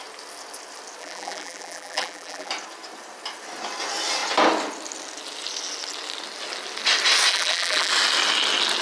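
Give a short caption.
Hot food sizzling in a toaster oven as it is opened and handled with an oven mitt.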